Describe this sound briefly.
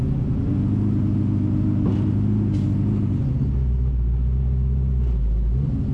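Engine of an FJ40-based off-road buggy under way, revving up and easing off again and again.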